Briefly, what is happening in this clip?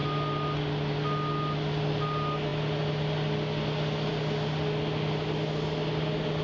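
Steady whine and drone of idling aircraft engines.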